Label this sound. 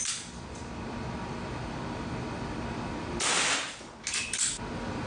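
air pistol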